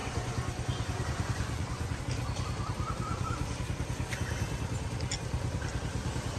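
Motorcycle engine idling with a steady low rumble, with a few faint clicks over it.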